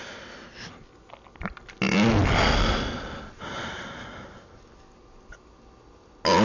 Sound effects > Human sounds and actions
Deep moans and heavy breathing as I stroke right next to the mic. I was leaking by the end of this.